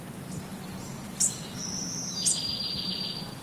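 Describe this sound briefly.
Birdsong.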